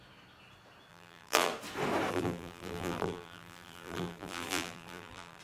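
Handling noise of pine 2x4 pieces and a cordless drill on a workbench: a sharp knock about one and a half seconds in, then bumping and scraping of wood, and another short burst of clatter near the end.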